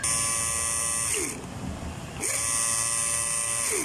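Homemade mini drill, a small DC motor with a brass collet chuck, switched on twice: each time a high, steady whine for a little over a second, which then winds down in pitch as the power is cut.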